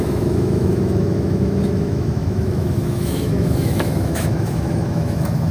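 Perkins diesel engine of a 65 kVA generator set running steadily under load, a constant low drone with a few faint clicks about three and a half seconds in.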